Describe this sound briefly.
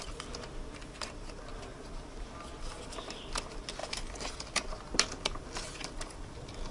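Scattered sharp clicks and taps of small plastic parts and batteries being handled, as batteries are fitted into a toy remote-control car and its controller, over a low steady hum.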